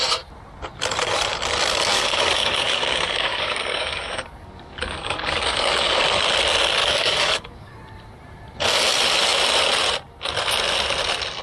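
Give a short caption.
DJI RoboMaster S1 robot's roller (mecanum) wheels and drive motors running over asphalt. It stops and starts several times.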